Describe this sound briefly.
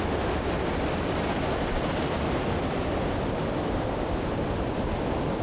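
Waterfall pouring in a steady, unbroken rush of falling water, its flow up with rainwater.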